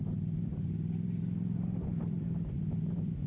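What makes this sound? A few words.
UTV engine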